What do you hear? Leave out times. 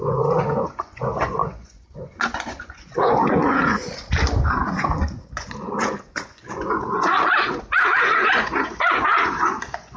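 Two young dogs fighting, growling and snarling at each other in a near-continuous string of loud bursts, with a few short lulls.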